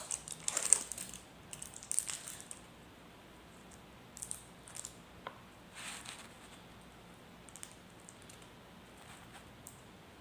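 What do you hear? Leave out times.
Plastic wrapper on a piece of cheese crinkling in short, faint bursts as it is peeled back and handled.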